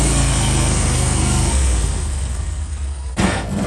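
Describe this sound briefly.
Argo amphibious ATV's engine running under load while it drives through floodwater.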